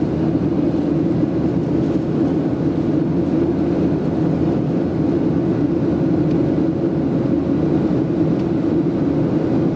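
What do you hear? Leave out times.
Boeing 737-700 cabin noise during the climb after takeoff: the CFM56-7B turbofans and the airflow over the fuselage make a loud, steady low drone that does not change.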